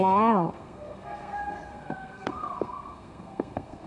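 A rooster crowing faintly, one long call of almost two seconds, with a sharp click partway through.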